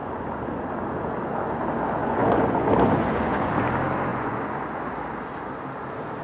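A vehicle passing by, its tyre and engine noise swelling to a peak about two and a half seconds in and fading away, over a steady outdoor background hiss.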